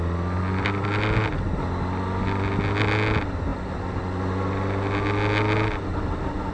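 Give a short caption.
Honda CBR600 F4i's inline-four engine pulling away and working up through the gears.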